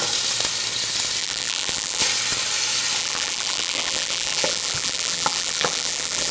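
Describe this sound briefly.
Diced carrots, celery and onions sizzling in hot olive oil in a Dutch oven.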